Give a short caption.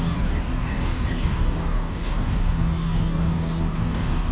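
Outdoor city ambience.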